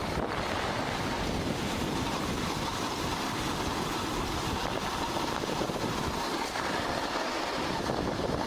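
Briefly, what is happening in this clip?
Steady rush of wind buffeting the microphone while snowboarding downhill at speed, mixed with the hiss of the board sliding over packed snow.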